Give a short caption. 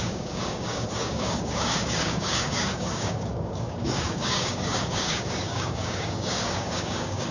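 Gloved fingers rubbing and smearing wet acrylic paint across a large stretched canvas in quick, repeated strokes, a continuous scratchy rubbing.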